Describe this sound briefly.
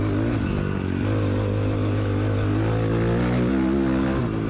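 Cannondale quad's single-cylinder four-stroke engine under way, revving up and easing off again and again as the throttle is worked.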